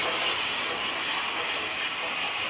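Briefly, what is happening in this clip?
Steam locomotive letting off steam.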